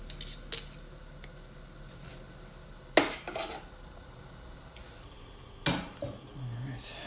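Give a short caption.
Resin-printer build plate and parts being handled: a run of light metal clicks and ticks.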